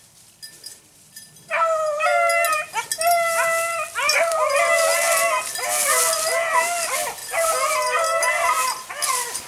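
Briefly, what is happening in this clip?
Beagles baying on a rabbit's trail.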